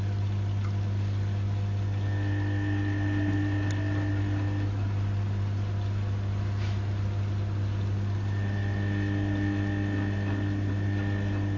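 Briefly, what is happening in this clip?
Rex RL12X washing machine's drain pump humming steadily while it empties the water of the last rinse, with fainter tones coming and going above the hum.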